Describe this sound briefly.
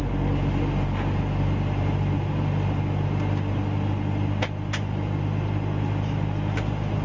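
Boeing 777-200LR's General Electric GE90-115B engine running at taxi power, heard inside the cabin beside the wing as the airliner taxis: a steady low hum with a few held tones.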